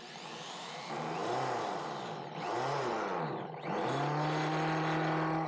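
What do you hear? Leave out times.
Cheap no-brand corded electric drill running in several bursts while driving a screw into a wooden board. Its motor whine rises and falls in pitch, holds steady for a stretch, stops.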